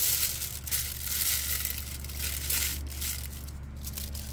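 Aluminium foil being pulled away and crumpled by hand. It crinkles densely for about three seconds, then dies down, over a steady low hum.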